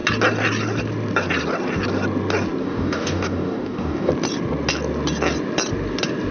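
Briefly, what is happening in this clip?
Cashew nuts frying in ghee in a steel kadai, sizzling steadily, while a steel ladle stirs them and scrapes and taps against the pan in scattered clicks.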